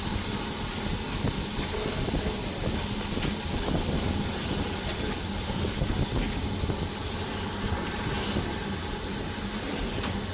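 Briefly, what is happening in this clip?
Steam locomotive running along the line, heard from its footplate: a steady rumble of wheels on the rails with a constant high hiss and scattered light clicks.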